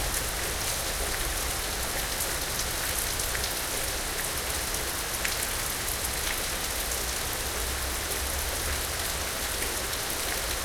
Rain and thunder (great recording)
Rain and distant thunder sound, recorded from the balcony.
Recorded with Zoom H1.
No editing, only normalized in Rx Advance 9.
Enjoy!